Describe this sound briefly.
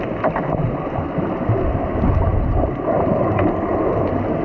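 Water sloshing and bubbling around an underwater camera, heard muffled and rumbling with constant small surges.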